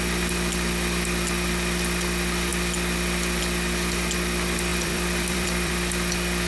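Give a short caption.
Homemade all-electromagnet motor running, with reed-switched electromagnets and a spinning rotor of two U-tron coils. There is a steady low hum and a rapid, uneven ticking throughout.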